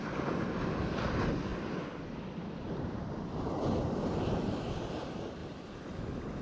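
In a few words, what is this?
ocean waves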